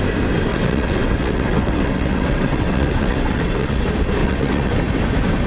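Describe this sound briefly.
Open hopper cars of a freight train rolling past close by: a steady, loud noise of steel wheels running on the rails.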